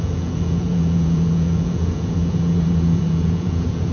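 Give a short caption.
Cabin sound of a rear-engined jet airliner on final approach.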